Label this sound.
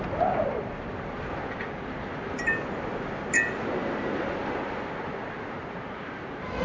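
train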